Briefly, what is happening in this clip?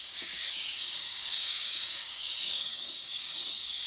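Grant's handheld steam cleaner jetting steam in a steady hiss through its flexible hose and small stiff brush end.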